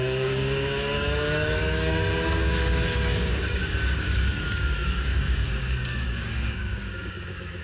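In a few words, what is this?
motorcycle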